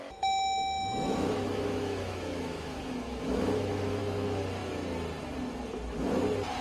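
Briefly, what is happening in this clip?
Dodge Durango R/T's 5.7-litre Hemi V8 exhaust: the engine note climbs under acceleration.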